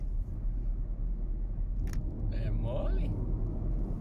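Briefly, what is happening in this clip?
Car cabin noise while driving at highway speed: a steady low rumble of tyres and engine.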